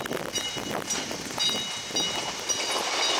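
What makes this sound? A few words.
crossing bell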